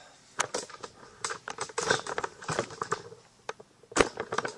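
Handling noise as the camera is picked up and moved: a run of irregular clicks, taps and rattles, with one louder knock about four seconds in.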